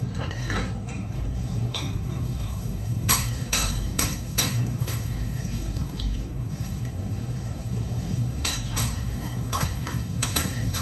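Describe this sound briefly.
Fillet steak searing on a steel teppanyaki griddle, sizzling steadily.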